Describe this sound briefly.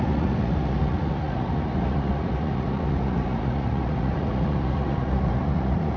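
A Hitachinaka Seaside Railway Minato Line diesel railcar running steadily, heard from inside: an even engine drone with the rumble of the wheels on the rails.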